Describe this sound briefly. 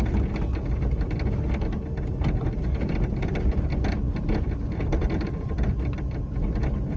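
A vehicle rolling slowly along an unpaved gravel lane: its tyres crackle steadily over grit and stones over a continuous low rumble.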